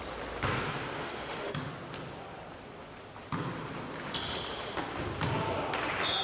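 Volleyball rally on a wooden indoor court: a string of sharp hits of the ball, echoing in a large hall, with short high squeaks of sneakers on the floor from about the middle on.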